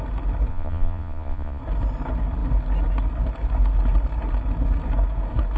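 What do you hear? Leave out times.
Steady low rumble and jostling of a bicycle rolling over a bumpy grass trail, with wind buffeting the GoPro's microphone.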